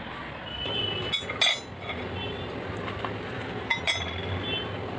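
Steel rebar clinking against steel: two sharp metallic clinks with a brief ring, the louder about one and a half seconds in and a second one about four seconds in.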